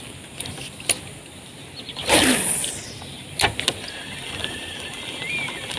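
A fishing rod being cast. A swish falls in pitch about one and a half seconds in, and a single sharp click follows about a second later. Faint insects hiss steadily throughout, with one brief bird chirp near the end.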